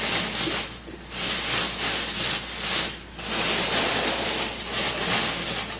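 Rustling and crinkling of shopping items and their packaging being handled, with two brief pauses.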